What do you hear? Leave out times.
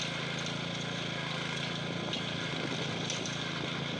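Gravely 5640 walk-behind tractor's 12 hp Kohler single-cylinder engine running steadily under load, driving a stump-grinder wheel that chews into a tree stump, with a few brief louder knocks as the cutter teeth bite into the wood.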